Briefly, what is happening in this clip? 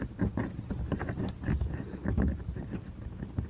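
Irregular clicks and knocks of a screw being worked in by hand on a car dash speaker mount, with fingers and plastic parts tapping and scraping.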